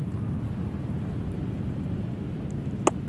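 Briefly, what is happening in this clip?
Steady low rumble of wind buffeting the microphone outdoors.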